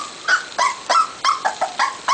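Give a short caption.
Corgi puppy whining in a string of short, high whimpers as it hesitates at the edge of a stair step, unsure about going down.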